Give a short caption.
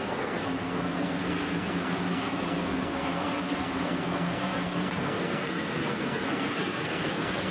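Slovenian Railways steam locomotive 25-026 running along the line, heard from its cab window: a steady rush of running noise and wind with a low hum that comes and goes in stretches.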